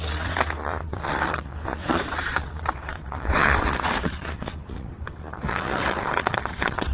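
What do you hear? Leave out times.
Rubber-soled Nike Air Force 1 sneakers stepping and scuffing on concrete: irregular scrapes and footfalls.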